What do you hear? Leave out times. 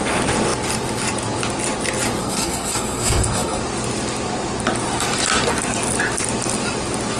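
Fillet knife slicing along a northern pike fillet and ticking and scraping against a wooden cutting board as the Y bones are cut out: faint scattered clicks.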